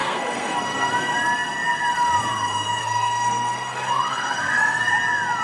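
Fire truck siren wailing, sliding slowly up and down about twice, over a steady high tone.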